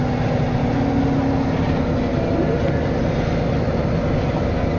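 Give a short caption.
Scania L94UB three-axle bus driving, heard from inside the passenger cabin.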